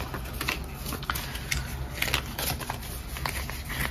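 Canadian polymer banknotes crinkling and crackling in the hands as they are counted out and folded, a run of short, irregular crinkles.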